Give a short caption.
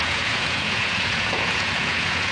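Thick peanut satay sauce sizzling steadily in a frying pan around chicken drumsticks, with a couple of faint ticks.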